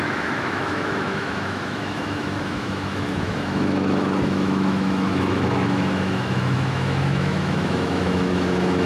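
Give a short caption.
Road traffic.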